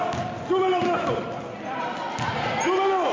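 Basketball game in an echoing sports hall: voices repeatedly shouting short 'ah!' calls over the ball bouncing on the court, with a sharp knock about half a second in.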